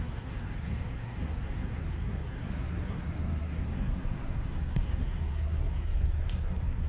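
Steady low rumble with hiss, growing slightly louder toward the middle, with two faint clicks a little past the middle.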